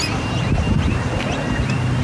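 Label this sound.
swan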